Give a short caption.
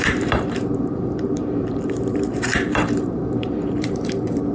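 A table knife cutting into baked omelette-stuffed bell peppers on a china plate, with a few sharp clicks and crunches.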